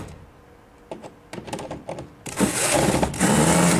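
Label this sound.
drill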